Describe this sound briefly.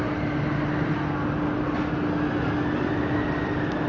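Steady rumbling background noise with a constant low hum.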